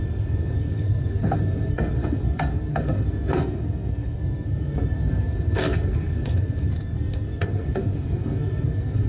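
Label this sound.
wrench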